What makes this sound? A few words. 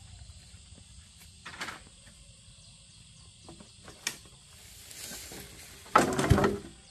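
rooster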